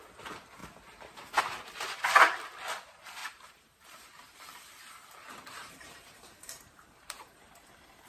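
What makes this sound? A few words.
kitchen handling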